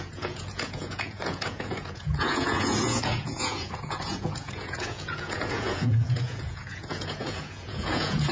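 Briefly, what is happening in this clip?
Close-up eating sounds: sucking and slurping marrow from a roasted marrow bone, with a small metal spoon scraping and clicking against the bone.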